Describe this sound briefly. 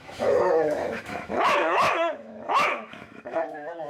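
Siberian husky vocalizing in play.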